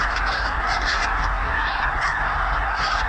Gülper See, Germany - Abertausende Zugvögel
1000 zugvögel, gänse und kraniche, sammeln sich am gülper um anfang november nach süden/westen zu ziehen / thousands of cranes and geese (goose) meeting at a lake in late autumn / migliaia di gru e oche si raggruppano a un lago in autunno